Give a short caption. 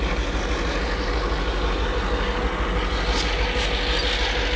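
Diesel-electric locomotive running as it hauls ballast hopper wagons slowly away on a shunting move.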